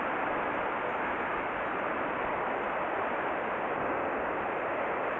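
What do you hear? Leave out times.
Mountain stream water rushing steadily.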